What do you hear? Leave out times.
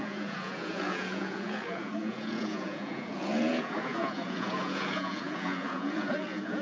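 Several motocross bikes racing together, their engines revving up and down without a break as the riders open and close the throttle over the track.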